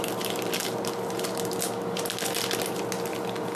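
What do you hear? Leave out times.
Clear plastic toy bag crinkling and crackling in irregular bursts as it is handled and opened and a heart-shaped tin is taken out, over a steady background hum.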